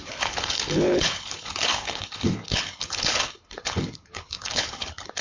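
A 2022 NRL Traders trading card pack wrapper crinkling as it is torn open and the cards are handled, with four sharp snaps spread through.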